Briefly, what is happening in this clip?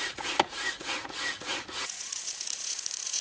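Hand pump being worked up and down in quick repeated strokes, pushing air into an inflatable stand-up paddle board, each stroke a rubbing rush of air.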